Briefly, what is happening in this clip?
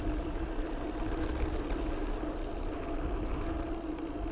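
Specialized Camber Comp 650b mountain bike rolling over a rough dirt singletrack, heard from the bike.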